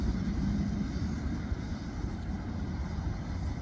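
Cars of a short maintenance-of-way work train rolling past on the rails, a steady low rumble that eases slightly as the train goes by.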